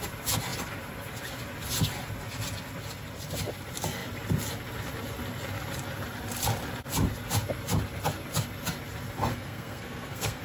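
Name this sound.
knife chopping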